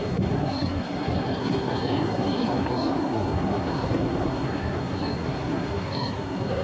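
Outdoor ambience: a steady rushing background, with a bird repeating a short high note about once a second and a few other chirps about one and a half to two and a half seconds in.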